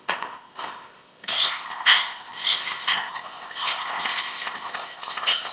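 Metal spoon stirring frozen raspberries and pectin powder in a stainless steel saucepan: irregular scraping and clinking against the pan. It starts in earnest about a second in, after a couple of short knocks.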